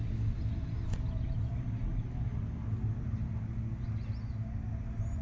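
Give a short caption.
A few short, faint bird calls over a steady low rumble.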